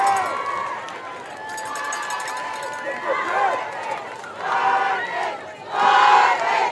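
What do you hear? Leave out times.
Crowd noise from a stadium.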